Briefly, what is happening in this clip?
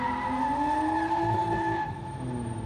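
Car engine revving up hard.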